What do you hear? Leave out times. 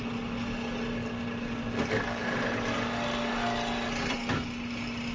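Old workshop drilling machine's motor running with a steady hum.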